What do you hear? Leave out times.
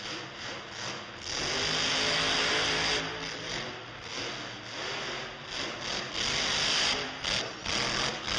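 Grave Digger monster truck's supercharged V8 revving hard in repeated bursts, its pitch rising and falling again and again as the throttle is worked through a freestyle run.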